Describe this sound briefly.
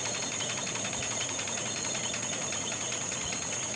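York Bolton model mill engine running steadily on compressed air, its exhaust beating in a fast, even rhythm, with a steady high whine above it.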